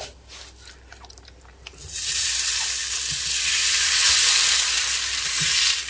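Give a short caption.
A spatula scraping and stirring chive batter in a glass bowl, a run of soft clicks and taps.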